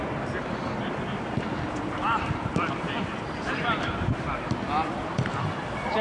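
Soccer ball being kicked during play: about five short thuds spread over a few seconds, with faint distant shouts from players.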